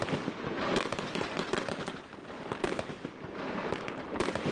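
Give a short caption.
Dominator American Pride 138-shot fireworks cake firing in rapid succession: a steady run of sharp launch thumps and aerial bursts from its comets and chrysanthemum shells.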